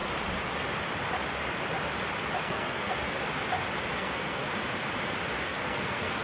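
Steady rushing of water spilling over a low concrete weir, an even hiss with no breaks.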